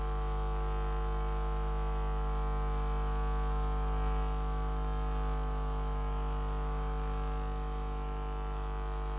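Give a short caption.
Steady electrical mains hum with many buzzy overtones.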